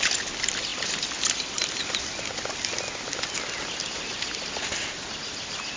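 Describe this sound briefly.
Pig rooting in pasture sod with its snout, giving irregular short snuffles and crunches of dry grass and earth over a steady hiss.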